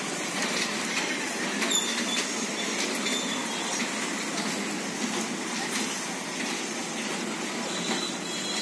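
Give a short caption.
Steady rumble of a turning carousel platform carrying ride-on toy cars.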